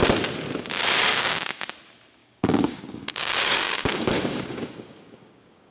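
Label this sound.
fireworks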